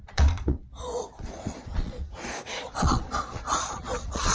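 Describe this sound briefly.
A boy gasping and breathing hard close to the microphone, with a few sharp thumps.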